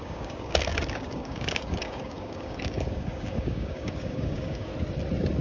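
Wind buffeting the microphone of a phone carried on a moving bicycle, a steady rushing rumble, with two short sharp rattles about a half and one and a half seconds in.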